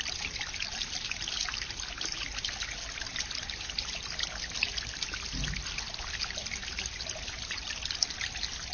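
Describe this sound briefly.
Stream flowing steadily, a continuous murmur full of small trickles and splashes.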